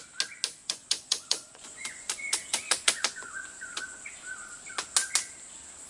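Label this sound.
tapping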